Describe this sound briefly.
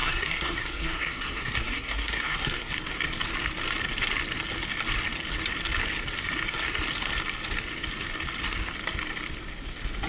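Mountain bike rolling fast downhill on a gravel track: steady tyre noise and wind over the microphone.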